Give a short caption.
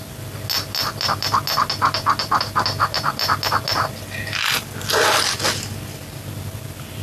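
A piece of silver jewellery rubbed quickly back and forth on a black touchstone.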